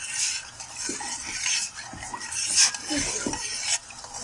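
Metal spoon stirring sugar into water in a stainless steel saucepan, with irregular scrapes and light clinks against the pan.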